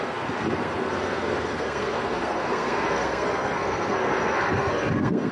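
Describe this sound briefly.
Jet aircraft engine noise at an airport: a steady rushing roar that grows slightly louder.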